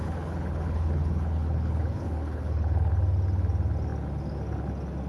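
Spin tub of an LG semi-automatic top-load washing machine coasting down after being switched off, a steady low rumble that grows louder about two and a half seconds in and then eases. Its spin brake is broken, so the balanced tub freewheels to a stop on its own.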